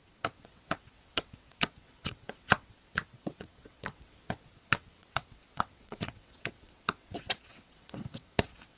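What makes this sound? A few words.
slime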